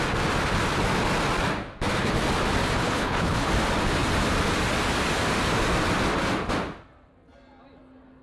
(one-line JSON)
{"title": "Baishatun, 苗栗縣通霄鎮 - Walk through the alley", "date": "2017-03-09 11:10:00", "description": "Matsu Pilgrimage Procession, Crowded crowd, Fireworks and firecrackers sound, Walk through the alley in the village", "latitude": "24.57", "longitude": "120.71", "altitude": "7", "timezone": "Asia/Taipei"}